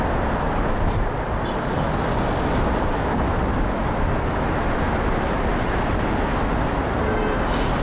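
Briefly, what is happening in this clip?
Steady road and traffic noise while driving through city streets, with the rumble of vehicles all around.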